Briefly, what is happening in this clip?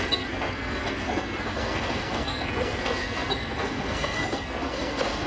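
Train of green passenger coaches rolling slowly past, its wheels clicking over the rail joints in a steady rhythm over a continuous rumble.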